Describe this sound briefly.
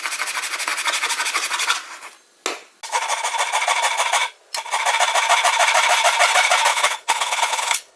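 Hand file scraping across the wooden butt of a snooker cue, stroke after stroke.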